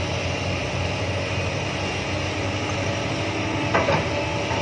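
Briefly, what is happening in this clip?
JCB tracked excavator's diesel engine running steadily.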